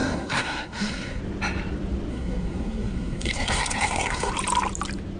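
Liquid sounds: a few single drips, then a run of liquid trickling and splashing for about a second and a half.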